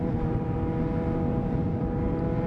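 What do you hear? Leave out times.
Yamaha FZ6N's inline-four engine running at high revs, with wind rushing over the helmet microphone.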